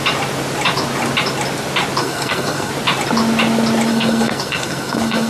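Mechanical pendulum wall clock ticking faintly and evenly, about two ticks a second, over a low steady room hum.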